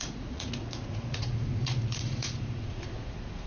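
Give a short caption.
Scotch tape being peeled off a freshly airbrushed plastic model: a run of faint crackles and small ticks.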